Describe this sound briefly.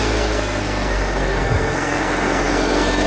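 Car engine just started, settling into a steady idle.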